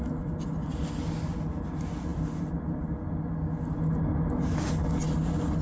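Vevor diesel air heater running, its exhaust outlet giving a steady low hum that gets a little louder about four seconds in.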